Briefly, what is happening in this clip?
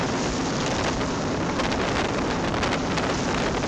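Cigarette-type offshore powerboat running at speed, its engines a loud steady drone under the rush of wind on the microphone.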